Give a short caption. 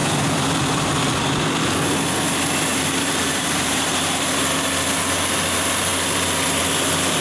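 Cummins QSM11-G4 inline-six diesel engine of a 300 kW generator set running at a steady speed, a loud, even drone.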